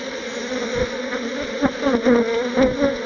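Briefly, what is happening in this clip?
A honey bee colony buzzing: a steady, wavering hum from the many bees on the open brood frame.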